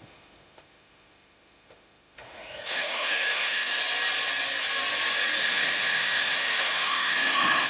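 Power saw cutting through a metal solar-panel mounting rail to trim off its overlong end. It spins up about two seconds in, cuts with a loud, steady hiss for about five seconds, and stops near the end.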